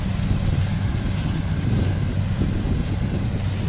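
Kubota DC-70 combine harvester's diesel engine running steadily under load as the machine cuts and threshes rice, a continuous low drone.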